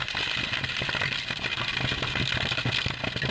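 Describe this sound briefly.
A pile of ammunition, including 20 mm and 5.56 NATO cartridges, cooking off in a disposal burn. It makes a loud, continuous rush of burning packed with dense crackling and popping.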